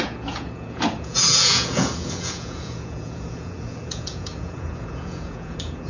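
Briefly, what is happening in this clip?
Light metal clicks and handling as a pneumatic impact wrench is fitted to a flywheel puller's screw.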